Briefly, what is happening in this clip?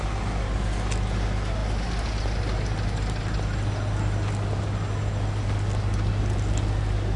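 Steady low rumble of road traffic, with a constant deep hum and no clear single event standing out.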